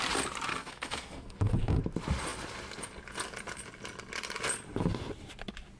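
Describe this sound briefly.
Rummaging through a cardboard box of bike parts: plastic packaging rustling and small hard parts clicking and rattling.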